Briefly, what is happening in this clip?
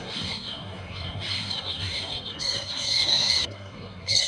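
A roomful of caged parrots, budgies and lovebirds among them, squawking and chattering in many overlapping, high-pitched calls, over a steady low hum.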